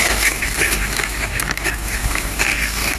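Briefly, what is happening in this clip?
Mallard ducks and Canada geese calling on the water.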